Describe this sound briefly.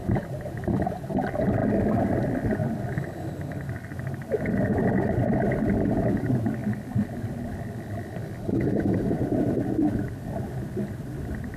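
Underwater scuba breathing.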